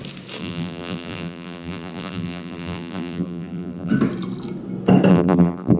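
A thin plastic shortbread wrapper crinkling as it is handled for about the first three seconds. After that come a few separate knocks and clinks of a ceramic teapot being handled near the end.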